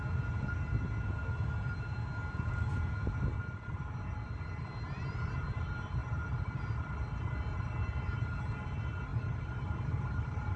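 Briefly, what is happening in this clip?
Diesel-electric locomotive running steadily: a continuous low engine rumble under a constant high whine.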